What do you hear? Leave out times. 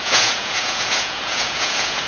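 Thin plastic bag crinkling and rustling as a kitten shifts about with its head inside it, in short irregular crackles.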